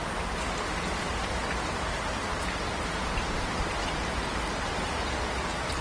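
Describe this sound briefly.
Steady rainfall: an even hiss of rain, with now and then a single louder drop ticking.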